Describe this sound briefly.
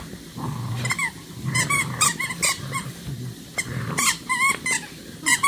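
Saint Bernard puppies growling low while playing tug of war over a toy, with clusters of short, high squeaks.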